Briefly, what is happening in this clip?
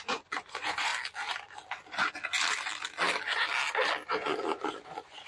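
Inflated latex modelling balloons rubbing and scraping against one another and against hands in irregular bursts as the balloon sculpture is pushed and adjusted into place.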